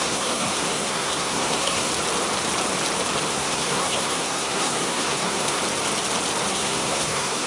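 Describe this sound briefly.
Steady rain falling, an even hiss with faint scattered drop ticks, unchanging throughout.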